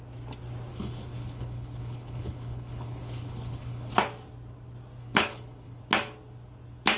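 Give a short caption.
Chef's knife chopping a bell pepper on a plastic cutting board.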